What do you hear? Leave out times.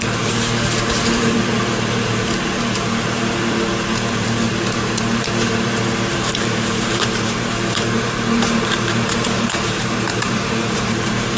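Small Fiskars detail scissors making short, irregular snips through felt as it is trimmed along a cardboard edge, over a steady background hum.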